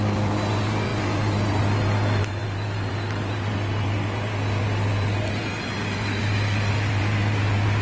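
A steady low mechanical hum under a hiss of noise, with a sharp click about two seconds in, after which it runs slightly quieter.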